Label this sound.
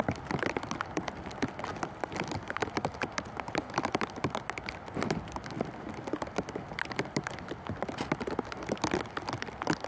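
taps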